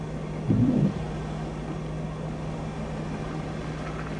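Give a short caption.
Steady hum and rumble of a vehicle, picked up by a dash camera inside the cab.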